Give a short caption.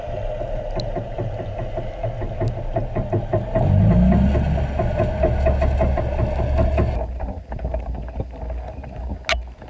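Muffled underwater sound from a camera sealed in a waterproof housing inside a submerged crab pot: a steady hum throughout.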